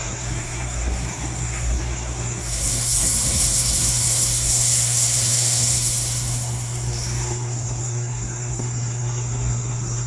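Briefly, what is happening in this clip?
Steady evening chorus of crickets trilling high and continuously, over a steady low hum.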